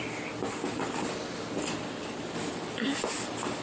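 Light clicks and taps of chunky puzzle pieces being handled and set against an inset puzzle board, several of them spaced irregularly, with a cluster about three seconds in.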